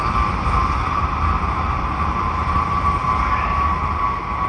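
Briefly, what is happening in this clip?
Sotetsu electric commuter train running into the station with a low rumble and a steady high-pitched squeal.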